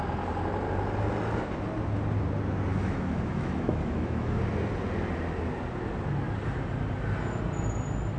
Fruits and vegetables wholesale market
Sony Hi-MD MZ-RH1 +Sony ECM-MS907